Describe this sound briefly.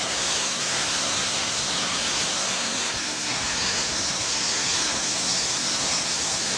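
Ocean surf breaking below the cliff, heard as a steady, even hiss with no separate wave crashes.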